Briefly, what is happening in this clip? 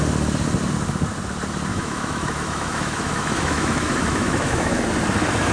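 Road traffic: a motor vehicle engine running steadily close by, with cars, a motorcycle and a small lorry driving past.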